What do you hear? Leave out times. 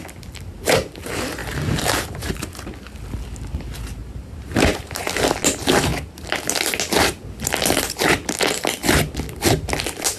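Hands kneading and stretching thick glossy slime: wet, sticky crackling broken by frequent sharp pops and clicks, with a few short pauses between squeezes.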